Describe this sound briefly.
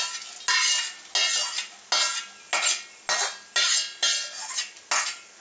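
Steel spatula scraping and clinking against a stainless steel kadhai as whole coriander seeds are stirred and roasted, the seeds rattling across the pan.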